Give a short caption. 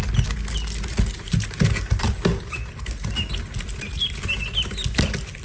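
Small birds chirping over and over in short high calls, over a steady low rumble with scattered knocks.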